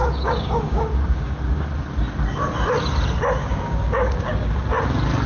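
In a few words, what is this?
animal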